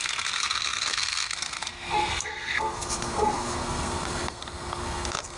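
Small electric motor of a toy remote-control car whirring, with its wheels rattling on concrete, for about two seconds; then the noise drops away to quieter sounds with a few scattered clicks.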